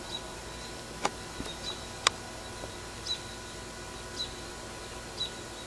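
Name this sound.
ambience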